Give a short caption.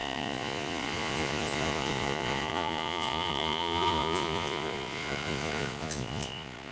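Electric train running, its motor whine rising slowly in pitch as it picks up speed over a steady rumble of wheels on rails.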